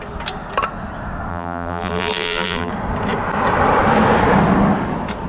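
A blue hydraulic floor jack and a wooden block being set under a trailer frame: a few sharp knocks, then a short metallic rattle. After that comes a broad rush of noise that swells and fades.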